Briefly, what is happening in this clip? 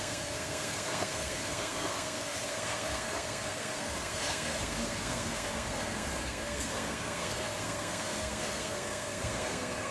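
Pressure washer running steadily with a constant motor whine, its water jet hissing as it sprays a motorcycle.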